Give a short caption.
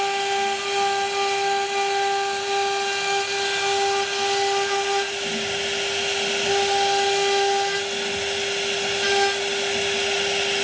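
CNC router spindle running at a steady high whine while its bit cuts grooves through a wooden panel, with the rushing noise of the cut underneath. The whine's overtones come and go as the cutting load changes.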